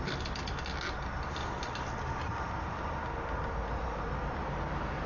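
Handling noise as the bare cable-modem circuit board is picked up off a silicone repair mat: a sharp knock about a third of a second in, then a quick run of small clicks and taps over the next second, with a few more around two seconds in.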